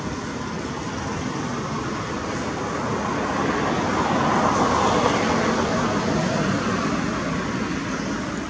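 A passing road vehicle: a steady rushing noise that swells to a peak about halfway through and then fades away.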